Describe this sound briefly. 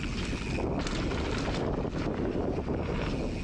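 Mountain bike riding fast downhill on a dirt trail: wind buffeting the camera microphone over a low, steady rumble of the tyres on dirt, with occasional sharp knocks from the bike over bumps.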